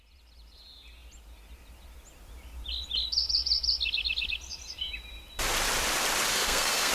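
Birds chirping and trilling over a low rumble, fading in from silence. About five and a half seconds in, the loud, even rush of a rocky mountain stream takes over.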